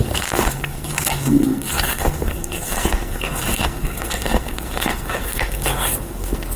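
A man biting kernels off an ear of corn on the cob from a steamed crab boil and chewing, a string of faint, irregular crunches and small clicks.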